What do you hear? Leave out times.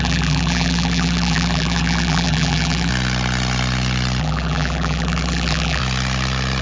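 Al-Ghazi farm tractor's diesel engine running steadily at high revs under heavy load as it drags a disc harrow through the soil.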